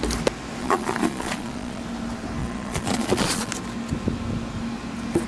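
Handling noise: scattered light knocks and scrapes as a hand and a small camera move against a balsa-sheeted model airplane, busiest about two and a half seconds in, over a steady low hum.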